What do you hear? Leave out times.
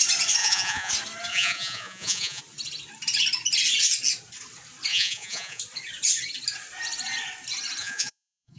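A flock of budgerigars chattering, many short high chirps and warbles overlapping.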